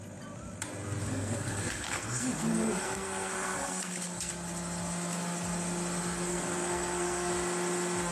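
Electric centrifugal juicer motor running as orange pieces are pushed down its feed chute, with a few sharp clicks and crunching early on. Its hum rises in pitch about two and a half seconds in, holds steady, then falls near the end as the motor slows.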